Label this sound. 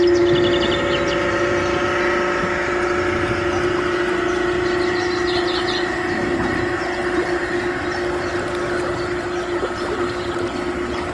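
electric outboard motor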